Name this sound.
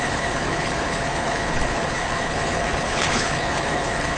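machine hum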